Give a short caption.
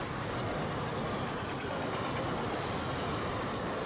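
Freight train of double-deck car-transporter wagons passing close at speed.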